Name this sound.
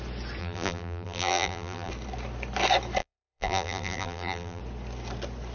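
cutter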